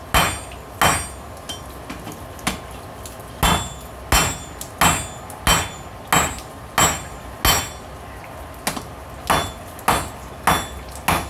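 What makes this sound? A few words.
hammer on anvil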